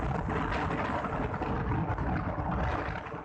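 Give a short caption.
Wind buffeting a phone's microphone on a moving motorcycle, a heavy continuous rumble, with the motorcycle's engine running underneath.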